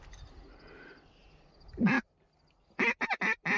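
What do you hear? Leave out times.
Mallard-style duck quacks.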